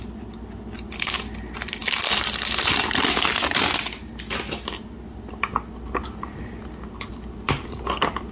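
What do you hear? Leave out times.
Clear plastic shrink wrap being torn and peeled off a plastic capsule ball, crinkling.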